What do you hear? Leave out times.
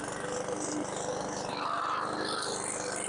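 PowerSmart 144 cc single-cylinder lawn mower engine running steadily at a constant speed, its carburetor freshly cleaned of contaminated fuel.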